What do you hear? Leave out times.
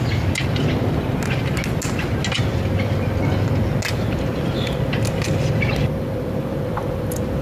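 Scattered sharp clicks and small cracks, irregularly spaced, as the shell of a paddy-field crab is pried and snapped off by hand.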